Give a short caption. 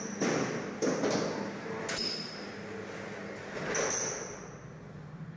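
Motorised steel rolling shutter running.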